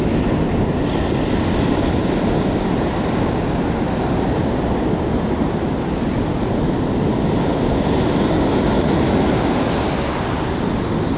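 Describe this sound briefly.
Ocean surf breaking steadily on the beach, with wind rumbling on the microphone.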